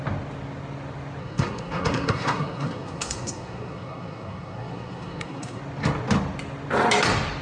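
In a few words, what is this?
welder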